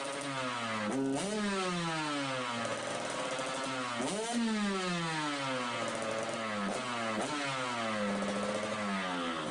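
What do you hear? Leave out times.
Two-stroke dirt bike engine, fresh from a new cylinder head, CDI and reed valve block, running on the stand and being blipped to warm it up.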